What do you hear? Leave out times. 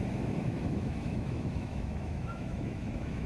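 Rough sea surf: waves breaking and washing up the shore in a steady rush, with wind buffeting the microphone.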